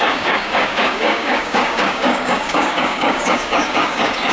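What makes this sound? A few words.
steam locomotive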